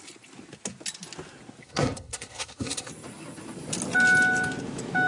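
Keys jangling and small clicks, then a car door shutting with one heavy thud about two seconds in. After that the car starts up, and short steady tones come in near the end.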